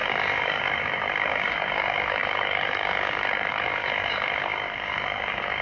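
Steady outdoor street ambience: an even hiss with no distinct events, cutting in abruptly right at the start and holding level throughout.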